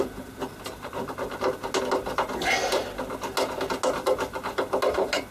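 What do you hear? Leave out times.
Small metallic clicks and rattles of a screwdriver and screws working against the steel chassis rails of an HP 8568B spectrum analyser.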